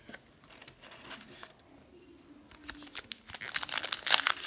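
Wrapper of a 2018 Topps Allen & Ginter trading card pack being torn open and crinkled by hand: faint at first, then crackling loudly from about three seconds in.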